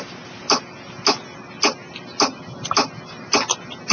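Steady mechanical ticking from a timepiece: a sharp tick a little under twice a second, with a few fainter extra clicks between them.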